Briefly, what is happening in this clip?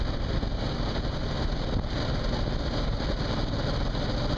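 Suzuki V-Strom motorcycle engine running steadily while riding at road speed, under a constant rush of wind and road noise.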